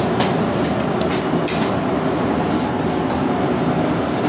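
A metal fork mashing avocado into shredded chicken in a bowl, with a few sharp clicks of the fork against the bowl.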